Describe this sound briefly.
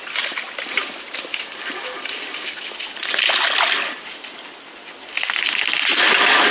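Dog wading in a shallow creek, water splashing and sloshing.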